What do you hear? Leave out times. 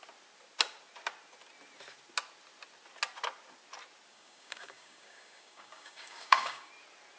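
Hard plastic parts of a Playmobil camping car toy clicking and knocking as they are handled and fitted.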